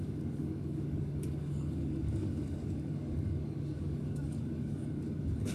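Cabin noise of a Boeing 737-800 taxiing, heard from inside the cabin: its CFM56 engines at taxi power give a steady low hum and rumble. A brief click about one and a half seconds in and a short rustle near the end.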